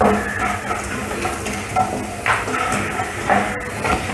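Cumin seeds frying quietly in hot ghee in a pan, alongside black peppercorns and ginger, with a few sharp clicks as a wooden spatula stirs the tempering.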